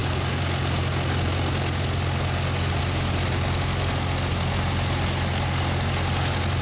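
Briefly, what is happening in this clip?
Light aircraft's piston engine idling steadily, heard from inside its cabin as a loud, even low hum.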